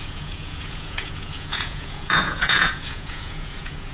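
Raw stingray pieces handled in an earthenware chatti: a soft knock, then two sharp clinks with a short ring, about half a second apart, midway through.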